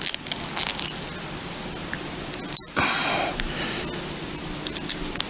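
Duct tape being stretched and pressed onto a plastic knife sheath: scattered soft crackles and clicks, with one sharper click about halfway through.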